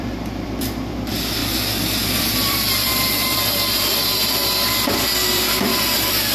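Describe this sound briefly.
Cordless screw gun driving a screw into a car's front splitter.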